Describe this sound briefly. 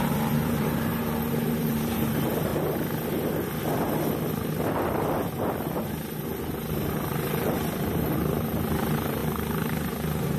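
Helicopter descending and settling onto its skids, rotor and engine running loud and steady, with a thin high whine that slowly drops in pitch.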